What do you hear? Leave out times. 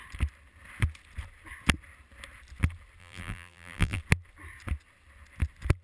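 Sliding downhill through powder snow on a GoPro held close to the snow: a steady hiss of snow with frequent, irregular thumps and knocks as the camera is jolted over the bumps.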